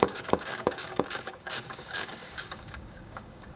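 Box wrench clicking as it turns a 13 mm nut off the horn mount: a run of rapid clicks with a few louder knocks, thinning out about three seconds in.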